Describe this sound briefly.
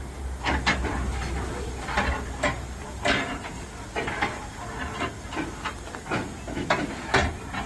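Steam locomotive 2685 hissing steam from beneath its cylinders, with irregular sharp knocks and clanks.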